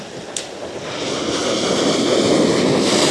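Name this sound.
ocean surf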